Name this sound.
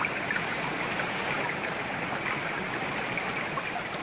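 stream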